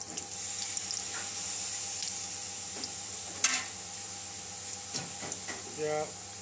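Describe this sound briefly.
Vegetable oil heating in an aluminium pan on a gas burner, with a faint, steady crackling sizzle over a constant hum.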